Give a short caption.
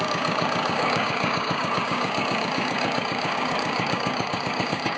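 Single-cylinder air-cooled Petter diesel engine running with a steady, rhythmic knocking beat.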